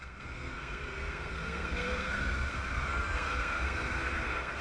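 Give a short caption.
Suzuki RF400's inline-four engine pulling the bike along under way, heard with heavy wind rumble on the camera microphone.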